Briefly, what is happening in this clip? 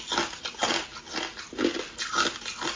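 Chunks of hard crushed ice being bitten and chewed.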